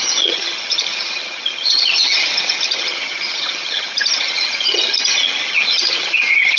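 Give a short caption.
Forest birds calling.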